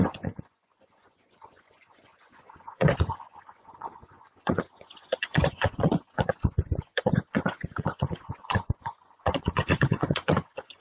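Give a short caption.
Typing on a computer keyboard: clusters of quick keystroke clicks with short pauses between them.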